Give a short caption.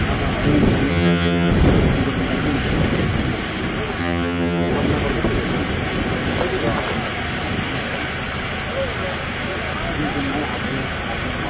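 Indistinct talk from a group of people.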